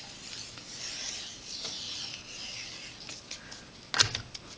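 Glue bottle's applicator tip rubbing across cardstock as glue is spread, a soft scratchy hiss. About four seconds in, a sharp knock as the plastic glue bottle is set down into a small plastic cup, followed by a few light clicks.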